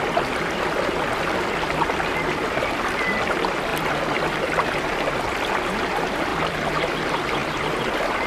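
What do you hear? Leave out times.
Steady running water, like a babbling stream, holding even throughout.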